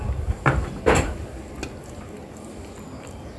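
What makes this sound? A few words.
utensil on pan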